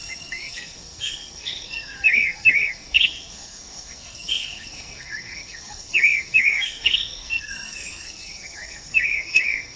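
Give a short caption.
Songbirds calling in woodland: short chirping and whistled phrases come again and again, some in quick trills, over a steady high insect drone.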